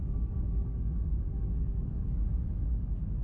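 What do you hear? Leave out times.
Cabin noise of an Airbus A319 rolling out on the runway just after landing, spoilers raised: a loud, steady rumble of engines and undercarriage.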